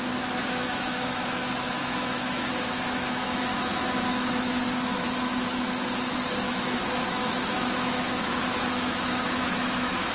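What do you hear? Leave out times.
2011 Caterpillar diesel generator set running at a steady speed, its diesel engine giving a constant drone with a steady hum.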